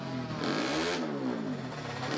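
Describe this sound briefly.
Race-tuned 130cc scooter engine revved in repeated throttle blips.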